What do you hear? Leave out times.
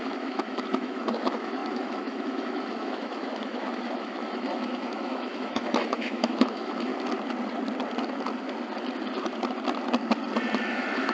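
HO scale model train running along the track, heard from the car the camera rides on: a steady whir of the small motor and gears with scattered clicks as the wheels cross rail joints and turnouts.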